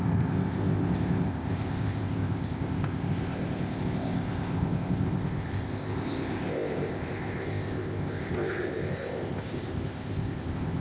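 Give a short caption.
Outdoor city street ambience: a steady low hum of traffic.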